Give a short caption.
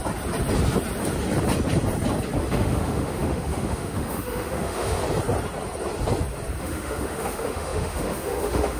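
Steam-hauled passenger train running along the track, heard from inside a coach: a steady rolling rumble with wheels clacking over the rail joints.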